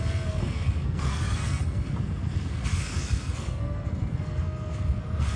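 Freight train rolling past, its cars rumbling steadily over the rails, with thin high whines from the wheels coming and going.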